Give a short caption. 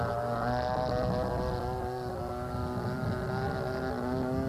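DLE 20cc single-cylinder two-stroke gas engine of an RC airplane in flight overhead, its buzzing note shifting in pitch with throttle and manoeuvres.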